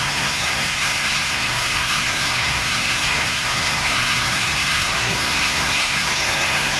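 Row of pneumatic roller mills in a maize flour mill running on a commissioning trial run: a steady machine drone and hiss with a low hum underneath.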